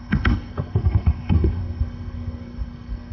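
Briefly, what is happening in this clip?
Clicks of a computer mouse and keyboard while working at a desk.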